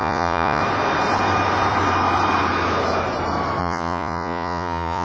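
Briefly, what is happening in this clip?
Busy road traffic with a car passing close by, and a fire engine's siren heard faintly as one slowly falling tone.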